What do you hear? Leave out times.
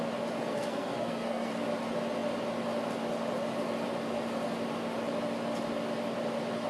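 Steady machine hum, like a fan or appliance motor running: a constant drone with a few fixed pitches over a light hiss.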